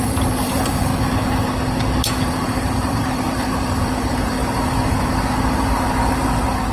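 A steady mechanical hum with a faint constant tone in it, broken once about two seconds in by a single sharp click.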